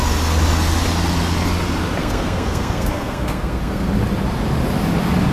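Road traffic on a busy multi-lane street: motor vehicles running past with a steady low engine hum.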